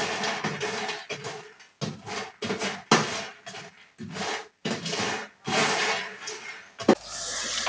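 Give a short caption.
A spatula stirring peanuts on a metal oven tray while they roast: faint, irregular scraping and rattling as the nuts are turned.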